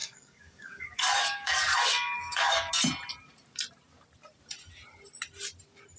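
Metal bowl and metal plate clinking and scraping together: a cluster of ringing clinks about a second in, lasting about two seconds. After that come light scattered ticks of fingers working food on the plate.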